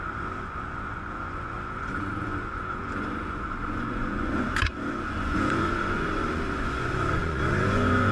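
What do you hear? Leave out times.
Quad (ATV) engine running along a dirt trail, its pitch rising and falling with the throttle.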